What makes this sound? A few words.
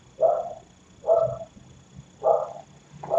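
dog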